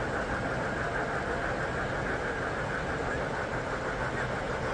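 Model trains running on show layouts amid the steady din of a crowded exhibition hall, with a faint rapid flutter and no single event standing out.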